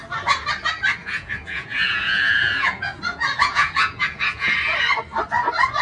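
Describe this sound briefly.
Chickens clucking: many short, quick calls.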